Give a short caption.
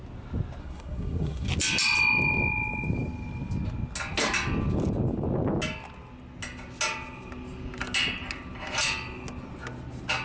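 Metal clanks and knocks from hands working latches and panels on a semi-truck's front end.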